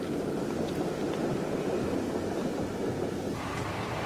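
Long freight train of car-carrier wagons rolling past, a steady rumble of wheels on rail. Shortly before the end the sound changes abruptly to a brighter, hissier noise.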